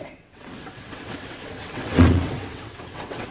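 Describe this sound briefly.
A thin plastic bag rustling as it is pulled off a toaster by hand.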